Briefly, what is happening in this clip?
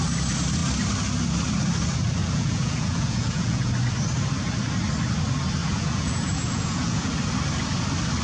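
Steady rumble of nearby road traffic, with a few faint high chirps.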